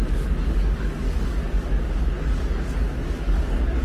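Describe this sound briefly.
Steady low rumble and hiss of the air in a vast underground salt-mine chamber, with no distinct events.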